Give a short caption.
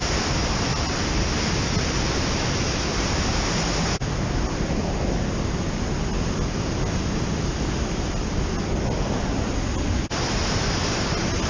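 Steady rushing roar of a river waterfall pouring into the pool below, an even noise that jumps abruptly in level a few times.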